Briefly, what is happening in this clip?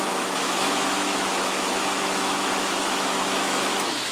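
John Deere JX75 walk-behind lawn mower's engine running steadily at speed.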